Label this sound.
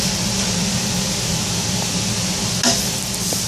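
machine hum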